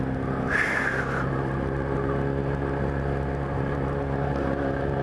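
Kawasaki Z1000's inline-four engine running at steady, low revs as the motorcycle cruises, with a brief hiss about half a second in.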